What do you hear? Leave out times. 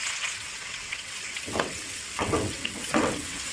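Chopped garlic sizzling and crackling in hot oil with dried red chillies, curry leaves and green chillies, the tempering (baghar) for kadhi.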